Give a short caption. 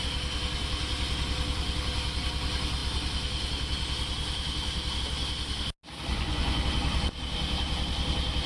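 Large vertical band sawmill running steadily, a constant high whine over a low hum.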